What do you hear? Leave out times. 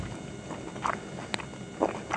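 Close-up eating sounds: chewing and slurping saucy hakka noodles, with scattered sharp clicks of a metal fork on the plate and at the mouth.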